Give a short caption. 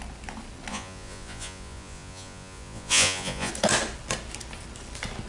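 Small hard clinks and rattles of hands working on a speaker cabinet's back panel, its screws and wire connectors being handled and pulled.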